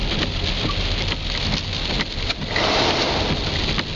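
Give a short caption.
Car driving through a flooded, muddy street in heavy rain, heard from inside the cabin: a steady rushing noise of tyres in water and rain on the windscreen.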